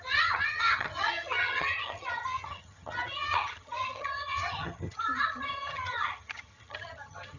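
Children's high-pitched voices chattering and calling out, with only short breaks.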